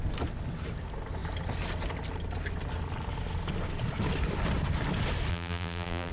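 Steady low rumble of a boat underway on the water, with wind on the microphone. Scattered light knocks, and a louder rush of water and rustling about four and a half seconds in.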